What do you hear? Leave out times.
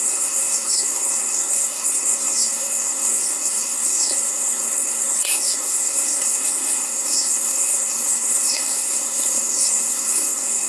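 Jungle insects trilling steadily at a very high pitch.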